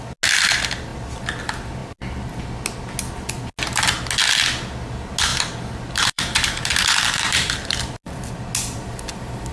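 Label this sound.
beads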